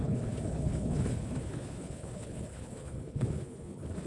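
A car driving slowly, heard from inside: a steady low road and engine rumble that fades gradually as the car slows, with a single brief thump about three and a half seconds in.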